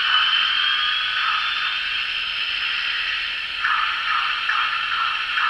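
Factory-fitted Paragon 3 DCC sound decoder in a BLI USRA N scale steam locomotive playing standing sounds through its small speaker. A steady steam hiss runs throughout, and a high whine, typical of the generator winding up, finishes rising in the first second or so. From about four seconds in comes a rhythmic pumping of about two to three strokes a second, typical of the air pump.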